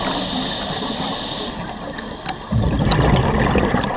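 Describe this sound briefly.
Scuba regulator breathing underwater: a hiss on each inhale and a spell of bubbling on each exhale, in a slow repeating rhythm.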